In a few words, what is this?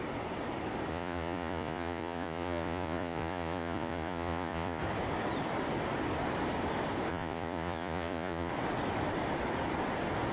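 rushing water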